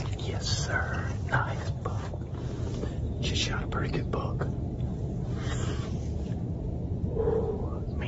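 A man whispering close to the microphone, in short breathy phrases, over a steady low rumble.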